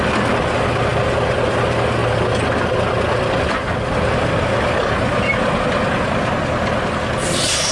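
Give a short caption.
1938 Fageol logging truck's engine running as the truck drives down off a trailer.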